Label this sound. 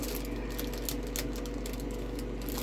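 plastic packaging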